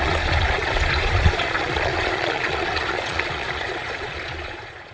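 Steady hiss of a stream flowing, with a low rumble underneath and a few faint clicks, fading out to silence near the end.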